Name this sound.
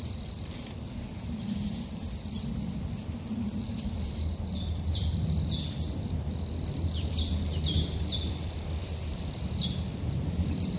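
birds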